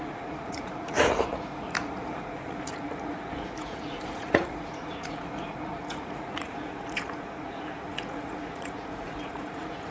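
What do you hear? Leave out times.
Eating by hand: soft chewing and wet squishing as fingers work rice and mashed potato on a ceramic plate.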